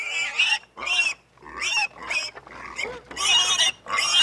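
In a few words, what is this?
monkey, pig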